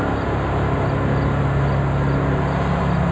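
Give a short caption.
Steady low mechanical hum of a running motor.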